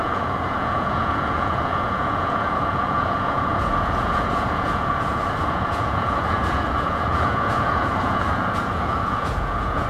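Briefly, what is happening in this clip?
Quad bike (ATV) engine running steadily at riding speed, with a constant whine and the rumble of tyres on a gravel track.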